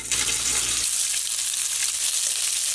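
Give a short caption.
Pork rib chunks searing in hot oil in a frying pan over high heat.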